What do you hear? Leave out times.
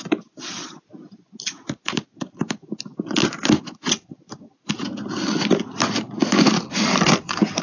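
Scissors cutting along brown packing tape on a cardboard box, with tape tearing and crinkling and the box knocking as it is handled.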